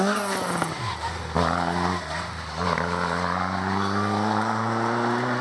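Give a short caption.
Two-litre Group A Fiat Ritmo's four-cylinder engine revving hard through a cone slalom.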